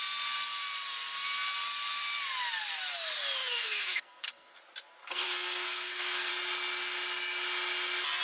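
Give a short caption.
A table saw runs with a steady whine.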